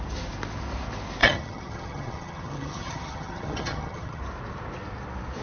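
Metal ladle and skimmer clinking against large metal cooking pots while food is dished out: a few sharp clinks, the loudest about a second in, over a low steady hum.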